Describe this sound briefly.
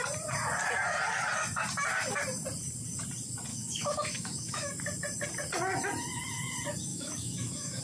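Kelso gamefowl crowing and clucking.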